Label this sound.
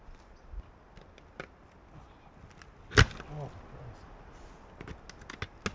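digging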